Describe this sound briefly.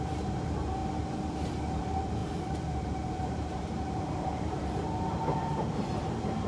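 Cabin of a Kawasaki C151 MRT train running on elevated track: steady running noise with a whine that holds its pitch.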